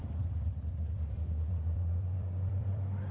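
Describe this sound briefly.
Historic race car engines running at low revs as the cars drive slowly out to the track, with the deep, steady burble of an AC Cobra's V8 passing close by.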